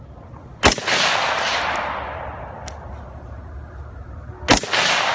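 Two rifle shots about four seconds apart, each with a long echo fading away downrange. A steady tone begins right at the end.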